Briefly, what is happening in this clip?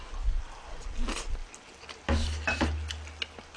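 A man eating close to the microphone: chewing and mouth noises.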